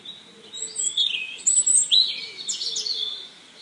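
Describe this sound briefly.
Small birds chirping and calling.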